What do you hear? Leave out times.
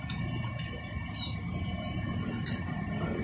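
Steady rain in the background, with a few sharp wet clicks and smacks from chewing sineguelas (Spanish plum).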